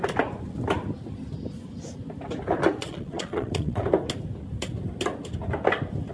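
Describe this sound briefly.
Irregular hammering in a bus-body workshop.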